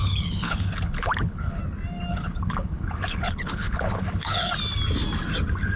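A few knocks and splashes at a fishing kayak as a hooked fish is brought in, over quiet water sounds. Birds call in descending whistles near the start and again about four and a half seconds in.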